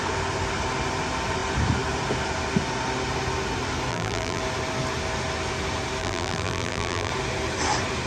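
Steady machine-like hum with a constant noisy hiss, with a soft thump about one and a half seconds in and a sharp click about a second later.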